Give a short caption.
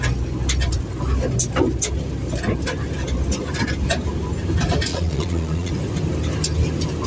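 A truck's engine running steadily as it drives along a rough road, heard from inside the cab, with frequent short rattles and clicks from the cab.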